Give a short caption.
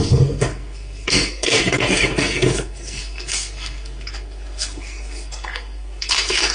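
Knocks and clatter of kitchen things being handled, most likely the personal blender cup being put together.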